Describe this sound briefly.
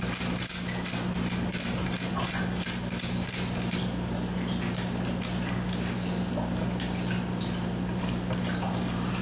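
Small metal clicks and clinks of a flat-tip screwdriver working the takedown screw out of a Mossberg 352KA rifle.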